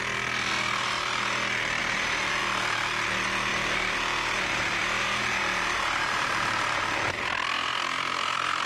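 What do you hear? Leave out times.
DeWalt 20-volt cordless reciprocating saw running steadily without a break, a cheap general-purpose 6-inch blade cutting through steel decking screws flush under a 2x6, metal on metal.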